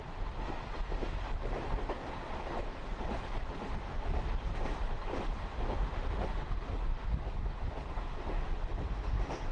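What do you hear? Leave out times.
DEMU (diesel-electric multiple unit) train running, heard from on board: a steady, loud rumble with a few scattered knocks from the wheels passing over rail joints.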